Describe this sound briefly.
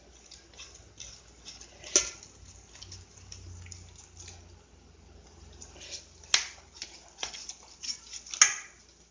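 Steel knife and fork carving a roast beef in an aluminium roasting pan: metal scraping and clinking against the pan, with a handful of sharp clinks.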